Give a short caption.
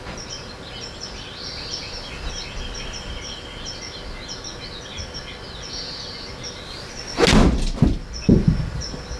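A 7-iron shot in an indoor golf simulator.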